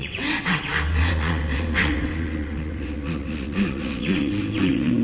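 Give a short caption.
Low sustained drone from the dance score, with repeated breathy gasps and panting over it.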